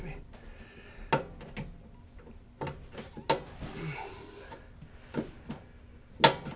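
Irregular sharp clicks and knocks of a stubby screwdriver and hand against the furnace's sheet-metal burner compartment while working loose a tight flame sensor mounting screw, with soft handling noise between them. The loudest knock comes about six and a half seconds in.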